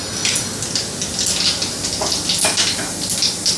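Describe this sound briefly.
Cumin and mustard seeds frying in hot oil in a kadhai: a steady sizzle with irregular sharp pops and crackles as the mustard seeds splutter. The spluttering is the sign that the tempering (phodni) is ready for the next ingredients.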